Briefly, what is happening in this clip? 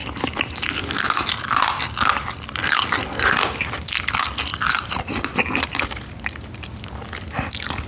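Close-miked eating of soy-sauce marinated raw crab: crab legs bitten, crunched and chewed in a run of irregular, sharp, wet crunches.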